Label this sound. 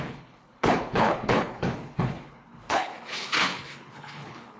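hammer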